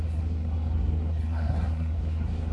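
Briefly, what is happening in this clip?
A steady low hum of a few fixed low tones, typical of a running appliance or electrical hum, with a few faint high ticks.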